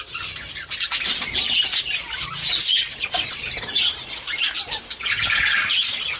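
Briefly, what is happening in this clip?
A flock of small aviary birds chirping and chattering almost without pause.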